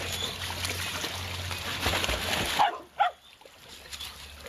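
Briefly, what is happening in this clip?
Several dogs barking and splashing while swimming in a pool.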